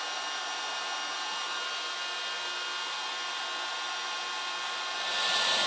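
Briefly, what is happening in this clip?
Ryobi ONE+ cordless high-volume inflator running steadily as it pumps up a queen-size air mattress.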